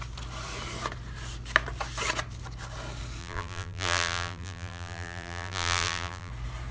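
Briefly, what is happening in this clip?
Hands handling card stock.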